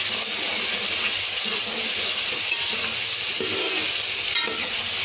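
Onion-tomato masala with green chillies frying in oil in a metal pot, a steady sizzle, while a metal spoon stirs it. This is the bhunai stage, the masala being fried down before potatoes and carrots go in.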